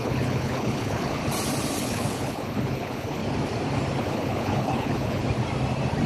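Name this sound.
traffic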